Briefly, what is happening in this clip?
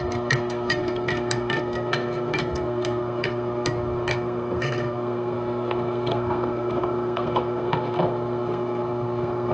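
Metal spoon clinking against the inside of a ceramic coffee mug while stirring.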